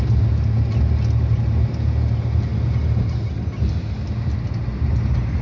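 Steady low rumble of a moving vehicle's engine and road noise, heard from on board, with a hiss of tyres on wet asphalt.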